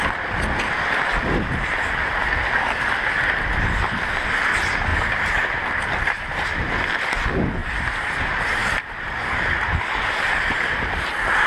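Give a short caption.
Wind buffeting the microphone of a worn action camera as the skater moves at speed, with a steady hiss of skate blades on ice underneath.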